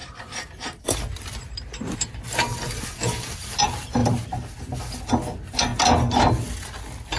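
Irregular metal clicks and clanks of hand tools and hardware as a bolt is worked on a mobile home axle, with a sharp knock about half a second in and the loudest clanks about five and a half seconds in.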